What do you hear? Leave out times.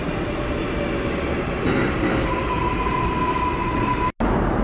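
Subway car running, heard from inside the car: a steady rumble of wheels and running gear.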